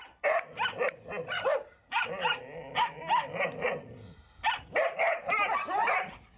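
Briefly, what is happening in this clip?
Dogs barking and yapping in quick runs, a puppy squaring up to an adult dog.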